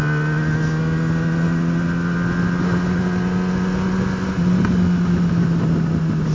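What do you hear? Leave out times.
Motorcycle engine under way.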